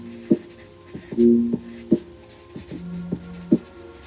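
Pencil writing on sketchbook paper: faint strokes and light taps about every half second, with a few brief faint low hums.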